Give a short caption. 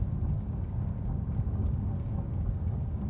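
Road noise inside a moving car's cabin.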